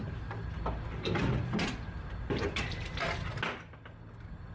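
Irregular knocks and scrapes of an old radiator being worked loose and pulled out of a car's front end, a handful of them over about three seconds with the last one the sharpest.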